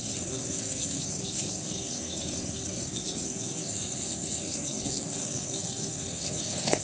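Steady high-pitched chirring of insects over faint outdoor background noise.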